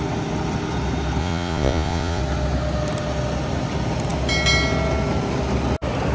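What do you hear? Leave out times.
A heavy engine running steadily, with a continuous low hum. Late on, a brief higher-pitched tone sounds over it.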